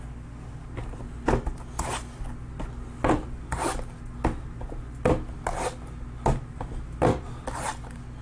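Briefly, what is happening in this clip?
Box cutter slicing and scraping through the shrink wrap on cardboard trading-card boxes.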